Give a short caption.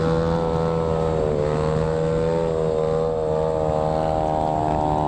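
Honda Z50R pit bike's small single-cylinder four-stroke engine held at high revs, its pitch dipping and rising a few times.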